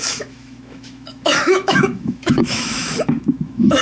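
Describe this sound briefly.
A person coughing again and again in short breathy bursts.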